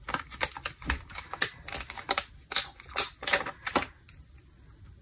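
Plastic sticker sheet being handled and a sticker peeled from it: a quick run of small clicks and crackles that stops about three and a half seconds in.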